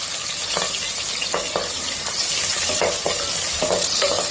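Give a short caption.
Green chillies and whole spices sizzling in hot oil and ghee in a kadai, with a steady hiss.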